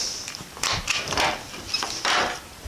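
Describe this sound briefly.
Heavy-duty reflective silver tarp crinkling and rustling in several short bursts as it is folded over and pushed into place by hand.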